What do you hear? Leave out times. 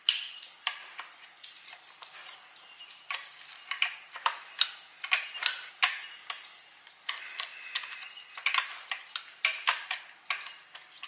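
Hand ratchet wrench clicking in quick runs, over and over, as a bolt is worked on a Ford flathead V8 engine block, with light metal clinks of the tool.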